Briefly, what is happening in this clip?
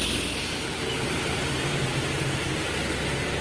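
Heavy diesel trucks and other road traffic passing close by.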